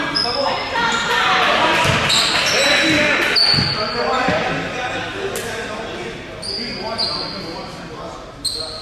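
Basketball shoes squeaking briefly on a hardwood court, with a basketball bouncing a few times; the sharpest thump comes about three and a half seconds in. Players' voices echo in a large gym.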